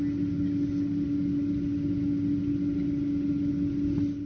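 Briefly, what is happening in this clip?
Airliner cabin noise while taxiing on the ground.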